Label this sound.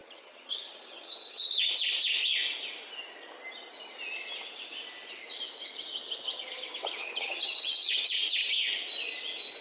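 bird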